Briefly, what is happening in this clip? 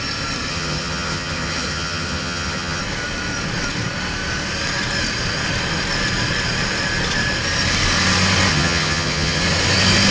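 Quad bike (ATV) engine running under way on a dirt track, its whine wavering with the throttle.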